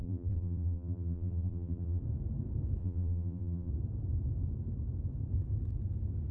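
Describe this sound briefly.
A car driving, heard from inside.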